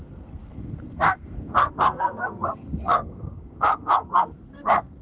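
Mini dachshund barking repeatedly: about ten sharp, high barks starting about a second in, several coming in quick succession.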